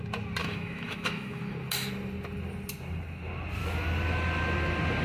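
Eastman e-rickshaw battery charger powering up: a few sharp clicks, then a whine that rises and settles into a steady tone over a low hum as the unit comes on.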